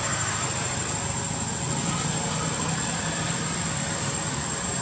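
A steady low engine drone, with a thin, steady high-pitched tone above it.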